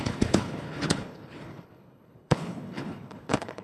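Aerial firework shells bursting: a loud bang at the start and another about two and a half seconds in, each followed by a run of sharp cracks, with a spray of small crackles near the end.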